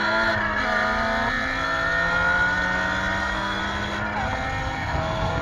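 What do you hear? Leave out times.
Tuned car engines accelerating hard at highway speed, from a VW Golf GTI Mk7 and a BMW M5 E60 running side by side. The pitch climbs steadily.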